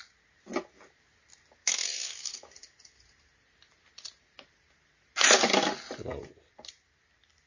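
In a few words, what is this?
cordless drill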